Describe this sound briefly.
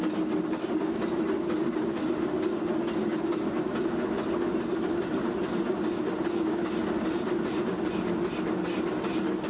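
Oil-fired Shay geared steam locomotive under way, heard from inside the cab: a quick, even run of exhaust beats over a steady hum.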